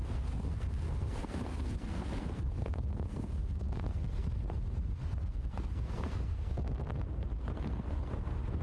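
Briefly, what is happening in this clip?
Strong wind buffeting the camera microphone in a loud, unbroken rumble that swells and eases with the gusts.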